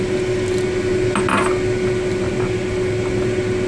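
Two quick knocks on a ceramic mixing bowl about one and a half seconds in, as rice flour is mixed with water in it, over a steady background hum.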